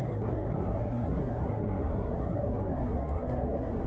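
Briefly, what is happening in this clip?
Wind rush and road noise from a vehicle driving on a highway, picked up by a camera mounted outside on the hood.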